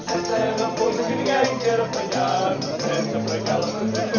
jantar em Trás-os-Montes
27 August 2010, 21:00